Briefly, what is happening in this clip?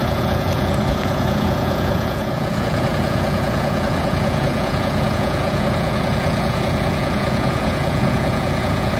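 Diesel engine of a Hammar side-loader truck running steadily at idle while the container is set down.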